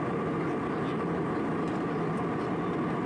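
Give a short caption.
Airliner cabin noise at cruise: a steady roar of jet engines and airflow, with a faint steady whine above it.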